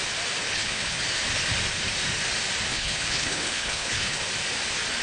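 Steady outdoor background hiss with light, uneven wind buffeting on the microphone and a few soft bumps.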